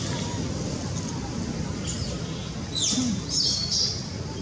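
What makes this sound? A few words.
bird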